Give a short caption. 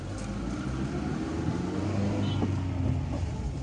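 Vehicle horn honking.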